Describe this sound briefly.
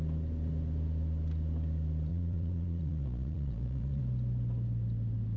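Honda Civic EK coupe driving at steady revs, a low engine and road drone.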